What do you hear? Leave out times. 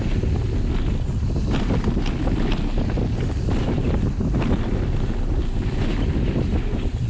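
Wind buffeting the microphone of a camera on a mountain bike riding down a rough gravel trail. There is a steady deep rumble, with scattered knocks and rattles from the bike and tyres over stones.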